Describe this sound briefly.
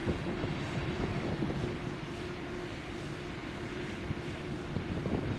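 Low-floor city trams running on street track: a steady rumble of wheels on rail with a steady hum from the running gear and motors.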